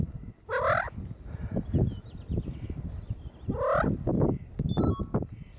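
Rock ptarmigan calling twice, about three seconds apart: two short, rising calls over a run of soft low clucks or knocks.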